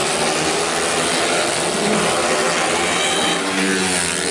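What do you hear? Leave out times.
A pack of 131 cc automatic scooters racing at high revs, making a dense, loud buzz of many small engines.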